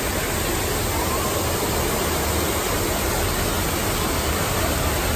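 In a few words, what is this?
monorail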